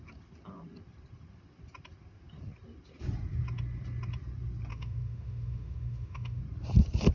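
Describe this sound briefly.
HP OfficeJet 5740 inkjet printer starting a print job: a few faint clicks.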